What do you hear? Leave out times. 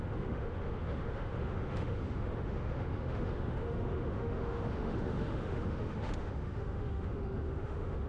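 Steady rumble of riding a scooter: wind and road noise with its small engine running at an even speed, and a few brief clicks.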